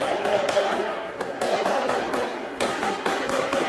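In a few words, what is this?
power hammer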